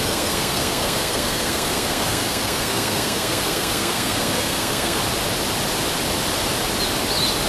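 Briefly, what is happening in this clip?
Steady rushing of a mountain river flowing over rocks, an even hiss with no pauses.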